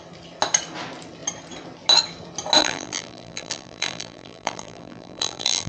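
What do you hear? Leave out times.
Metal ladle knocking and scraping against a stainless-steel kadai as cooked rice is stirred and turned, to keep it from sticking to the bottom.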